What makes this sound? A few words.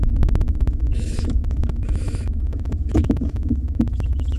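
barn owl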